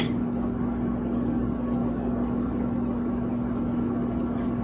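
Room tone: a steady hum with one constant low tone under an even hiss, and a single brief click just after the start.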